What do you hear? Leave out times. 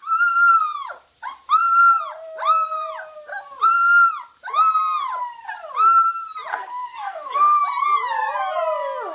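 Young puppies howling: a quick string of short, high, arching yowls.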